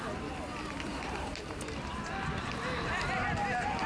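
Several spectators shouting at once, urging on the racehorses; the shouting grows louder and busier near the end. A low rumble runs underneath.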